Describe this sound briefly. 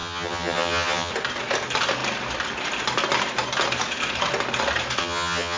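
A LEGO Great Ball Contraption layout running: many small plastic balls clattering and clicking through the moving LEGO modules in a dense, steady rattle.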